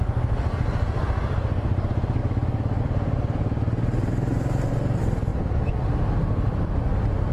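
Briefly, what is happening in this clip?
Motorcycle engine running steadily while riding, a constant low drone.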